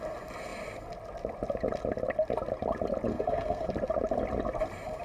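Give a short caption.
Scuba regulator breathing underwater.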